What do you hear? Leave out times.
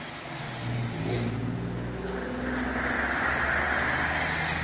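Diesel trucks running as they pass in a slow convoy.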